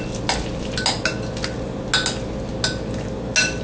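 Fork clinking against a glass mixing bowl while stirring and mashing egg salad: irregular taps with a short ring, about two or three a second, the loudest one a little before the end.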